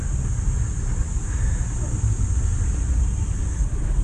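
Outdoor ambience: a steady low rumble under a constant high-pitched drone of insects.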